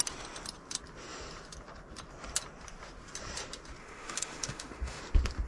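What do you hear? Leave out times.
Metal climbing gear, carabiners and hardware on a climber's harness, clinking and jangling as the climber moves, in scattered sharp clicks with a few dull knocks among them.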